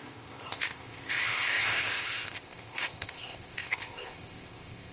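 Steady high-pitched drone of insects, with a rushing hiss lasting about a second starting a little over a second in and a few sharp clicks, the loudest about three seconds in.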